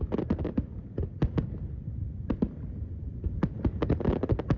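Fireworks display: aerial shells bursting in a rapid, irregular string of sharp bangs over a steady low rumble.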